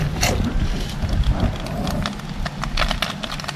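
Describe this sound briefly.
Small fire crackling under a foil ration tray.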